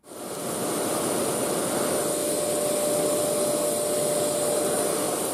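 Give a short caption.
Forced-air charcoal forge.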